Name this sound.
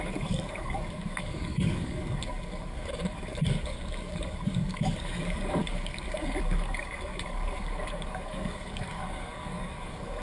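underwater water noise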